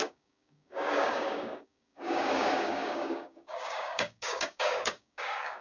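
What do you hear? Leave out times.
Small magnetic balls clicking sharply as rows of them snap together, in quick clusters of clicks.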